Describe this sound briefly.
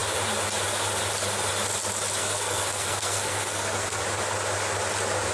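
A steady low hum and hiss, with faint, scattered soft clicks of a hand mixing rice and dal on a metal plate.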